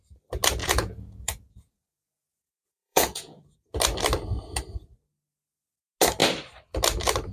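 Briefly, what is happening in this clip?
Air rifle shooting at a row of exploding reactive targets.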